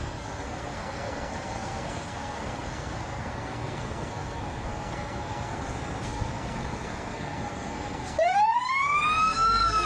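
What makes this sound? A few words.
fire truck siren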